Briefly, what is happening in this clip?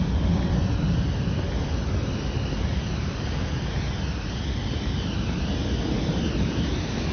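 An airplane passing overhead.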